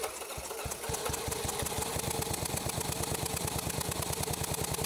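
Two-cylinder motorcycle engine turning over with a fast, even pulse for about six seconds, then stopping. The rear cylinder's spark plug is pulled out to check whether that cylinder gets spark.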